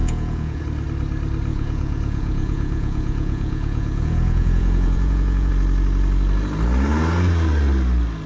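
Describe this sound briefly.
Yamaha 50 hp four-stroke, four-cylinder carbureted outboard running steadily without sneezing, its carburettor mixture screws opened half a turn to cure a lean misfire.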